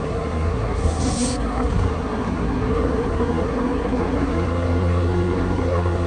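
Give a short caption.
4x4 engine running at crawling speed off-road, heard from inside the cab, with a steady whine over the low engine sound.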